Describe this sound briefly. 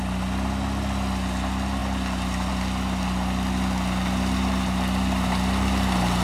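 Engine of a Kipach 6x6 all-terrain vehicle running as it drives through shallow lake water.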